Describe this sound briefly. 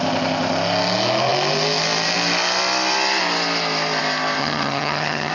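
Twin-turbo Ford Mustang GT's 4.6-litre two-valve V8 at full throttle on a drag-strip pass.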